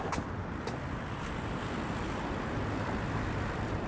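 Road traffic on a busy street: a steady hum of passing cars, with a few light clicks in the first second or so.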